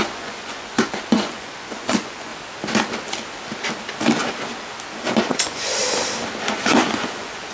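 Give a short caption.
Hands rubbing and pressing soft foam mask panels together along a glued seam: scattered rustling and small clicks.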